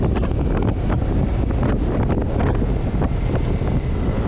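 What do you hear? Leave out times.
Steady wind noise buffeting a GoPro action camera's microphone on a moving Yamaha NMAX scooter, with the scooter's engine running underneath at a steady cruising speed.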